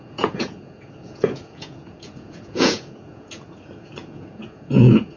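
Close-up mukbang eating sounds from a man eating pork: a few sharp wet clicks, a short sharp breath about two and a half seconds in, and a brief throat-clearing grunt near the end.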